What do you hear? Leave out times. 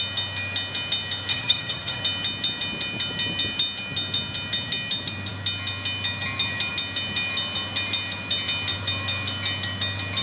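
Pan Am Railways diesel freight locomotives approaching a grade crossing, engine rumble growing louder, sounding a multi-note chord horn in the crossing pattern: two long blasts, a short one.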